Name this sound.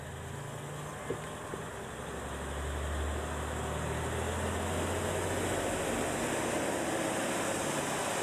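diesel railcar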